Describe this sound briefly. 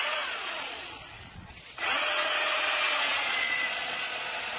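Milwaukee M18 Fuel 16-inch cordless brushless chainsaw spinning up and cutting through a log, its whine dropping in pitch as the chain bogs into the wood and rising again as it clears.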